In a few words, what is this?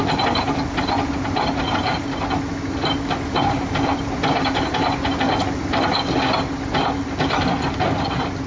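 excavator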